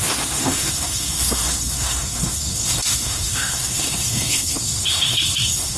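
Scattered clicks and knocks of hand work with wooden blocks and a hydraulic bottle jack on gravel. One sharp click about two and a half seconds in is the loudest, and a quick run of small ticks comes near the end.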